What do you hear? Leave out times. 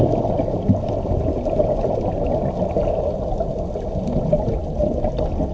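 Underwater recording of air bubbles rushing and gurgling from scuba gear and an air-filled lift bag, heard through an underwater camera housing. It runs on as a continuous rush.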